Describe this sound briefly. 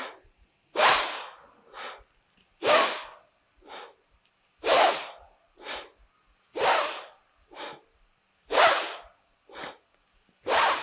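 A woman's forceful, rhythmic breathing, paced to a squat-and-rise exercise.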